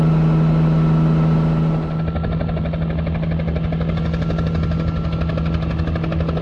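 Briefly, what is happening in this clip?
A 1967 Bell 47 helicopter's piston engine and main rotor running with a steady low hum, heard first from inside the open bubble cockpit.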